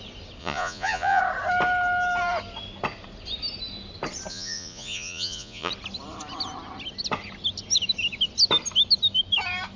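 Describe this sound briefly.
Bird sounds.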